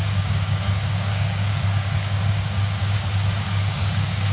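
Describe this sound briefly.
John Deere S780 combine harvester running while harvesting rice, a steady low diesel drone with an even hiss above it.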